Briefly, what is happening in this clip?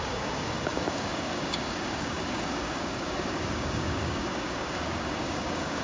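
Steady rush of water noise.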